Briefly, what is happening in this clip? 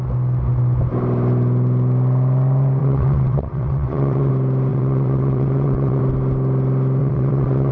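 Exhaust of an R33 Nissan Skyline's RB25DET turbocharged straight-six, heard at the tailpipe while driving: a loud, steady drone that rises and falls gently with the throttle. It is broken several times by short crackly patches where the pitch shifts.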